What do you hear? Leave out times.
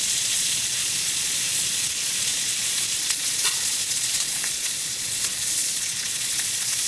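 Pork meat frying in a hot pan: a steady sizzle with many fine crackles.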